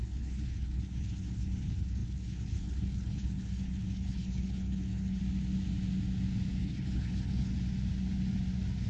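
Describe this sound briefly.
Cat Lexion 585R combine harvester running while harvesting corn with its 12-row corn head, with the grain-cart tractor running alongside: a steady engine and machinery drone.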